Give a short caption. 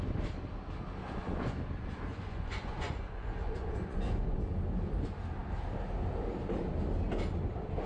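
A moving passenger train heard from a coach window: a steady rumble of wheels rolling on the rails, with irregular clicks from the wheels over the track.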